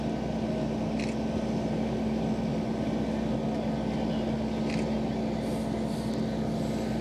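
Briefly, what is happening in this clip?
Heavy-duty tow truck's diesel engine running steadily with a constant low hum, driving its winch as the cable slowly pulls a submerged pickup up the ramp.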